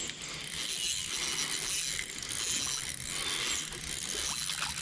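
Daiwa Regal 1000 spinning reel being cranked on an ultralight rod, a soft, steady mechanical whir of its gears as the lure is retrieved.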